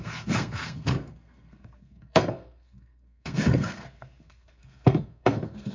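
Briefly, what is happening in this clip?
Handsaw cutting through a wooden block in rapid back-and-forth strokes.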